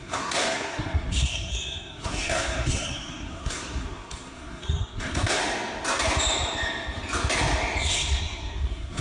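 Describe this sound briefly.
Squash doubles rally: the ball knocking off racquets and the court walls at irregular intervals, with short squeaks of shoes on the wooden court floor, heard through a television's speaker.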